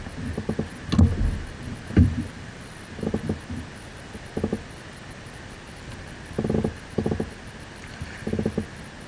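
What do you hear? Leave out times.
Knocks, bumps and splashes on a plastic fishing kayak as a hooked spotted seatrout is fought beside the hull.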